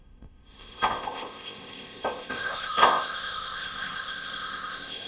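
A mobile phone ringtone plays several steady held tones from about two and a half seconds in, over a kitchen tap running into the sink as dishes are washed, with a couple of sharp knocks.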